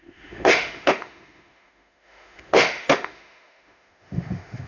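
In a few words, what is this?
firework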